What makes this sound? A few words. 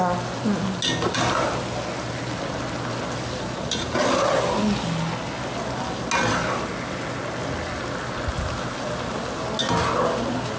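stirring pot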